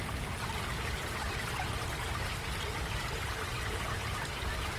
Compton Spring/Town Branch Tributary, Bentonville, Arkansas, USA - Shore Lunch
Recording of Compton Spring/Town Branch Tributary near Shore Lunch artwork from Art Trail
Arkansas, United States, 22 April 2022